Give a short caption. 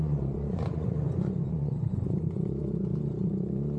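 Honda ATV engine running under way, its pitch rising and falling over and over as the throttle is opened and eased off.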